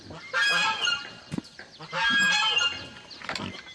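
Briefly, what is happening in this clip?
Farm animals calling again and again.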